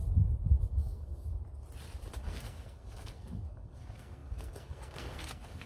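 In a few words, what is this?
footsteps in grass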